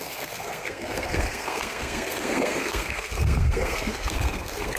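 Small waves lapping against a stony lakeshore, with a few light clicks and a couple of low thumps near the end.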